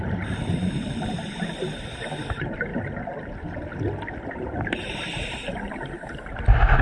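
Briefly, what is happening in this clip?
Scuba diver breathing through an Apeks regulator underwater.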